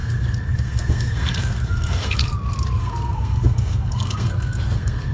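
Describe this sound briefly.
Emergency-vehicle siren wailing.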